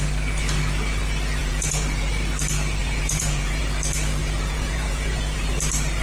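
Five faint computer-mouse clicks over near silence, each a quick double tick of the button being pressed and released, the last one near the end.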